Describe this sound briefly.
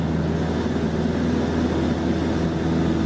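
Cessna 172SP's four-cylinder Lycoming engine and propeller heard from inside the cabin as the plane taxis onto the runway and begins its take-off roll.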